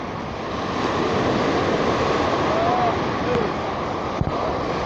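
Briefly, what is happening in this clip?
Tidal river water washing along the bank, a steady rushing noise mixed with wind on the microphone.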